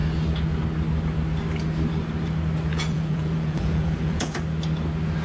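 Steady low machine hum, with a few light clicks and clinks of metal suspension parts and tools being handled.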